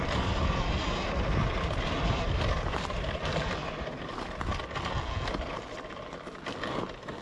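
Talaria Sting electric dirt bike ridden fast over a rough dirt trail: wind buffeting the microphone and the bike rattling and knocking over bumps. The low wind rumble eases about five and a half seconds in.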